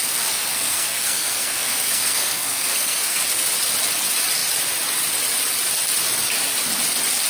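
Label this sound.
stream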